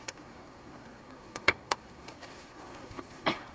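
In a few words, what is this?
TV chassis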